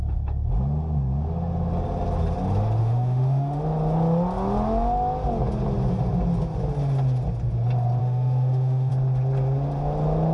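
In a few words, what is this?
car engine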